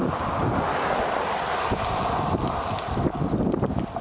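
Wind buffeting the microphone over the hiss of passing road traffic, the traffic hiss easing off in the second half.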